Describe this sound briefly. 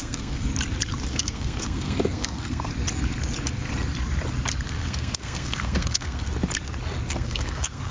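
Close-miked eating: fingers picking apart grilled fish, with chewing and many irregular small clicks and smacks, over a steady low rumble.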